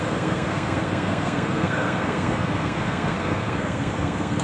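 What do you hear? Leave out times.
Large pot of soup at a rolling boil over a wood fire, bubbling steadily.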